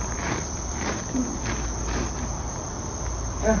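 Steady, high-pitched chorus of insects singing without a break.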